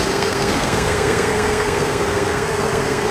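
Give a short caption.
FPV quadcopter's motors and propellers whining steadily, heard from the camera on board, the pitch wavering a little with the throttle.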